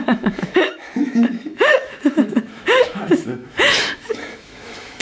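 People laughing hard: a quick run of short laugh bursts, then several high-pitched squealing peaks about a second apart that die away near the end.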